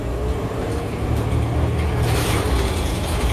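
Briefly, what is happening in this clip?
Inside a moving city bus: the engine and drivetrain run with a low rumble and a faint whine that wavers up and down.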